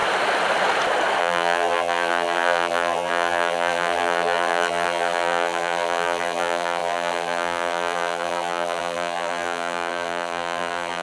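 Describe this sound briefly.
Terrace Falls cascading into its pool.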